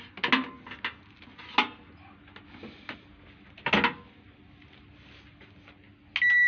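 A microwave oven being handled and set going. There are several knocks and clatters as it is moved, then a steady low hum, and one loud half-second beep from its control panel about six and a half seconds in.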